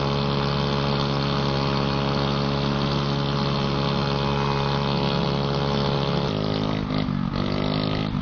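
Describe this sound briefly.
GY6 150cc four-stroke single-cylinder scooter engine under way, running at a steady note.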